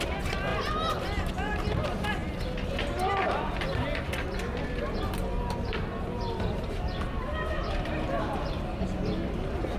Av México s/n, Hipódromo, Cuauhtémoc, Ciudad de México, CDMX, Mexiko - Parque México
During our(katrinem and I) longer stay in Mexico City, we often visited this park